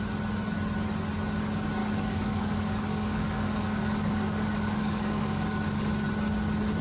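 Steady hum of bakery machinery running, a constant drone with a low, unchanging tone.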